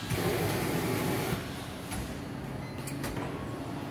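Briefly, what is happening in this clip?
Automated box-packaging machinery running on a factory line.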